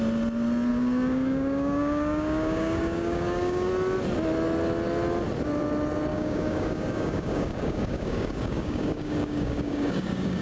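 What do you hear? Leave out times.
A 2003 Kawasaki ZX-6R 636's inline-four engine, heard from the rider's helmet over steady wind noise.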